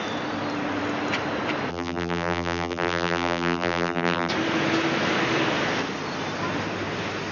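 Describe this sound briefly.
Steady rush of wind and river water under a low engine hum from passing vessels.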